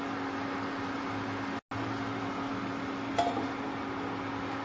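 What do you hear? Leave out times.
Steady electric hum of an induction cooktop, its cooling fan and coil running under a pan of curry.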